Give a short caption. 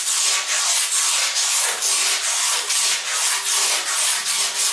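A strip of sandpaper rubbed back and forth around the bare iron handle loop of antique scissors, a steady scraping hiss as the rust-pitted metal is smoothed.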